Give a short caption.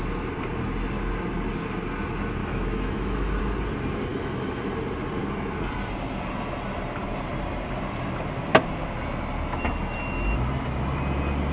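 JCB Fastrac 3230 Xtra tractor's diesel engine running steadily, heard from inside the cab.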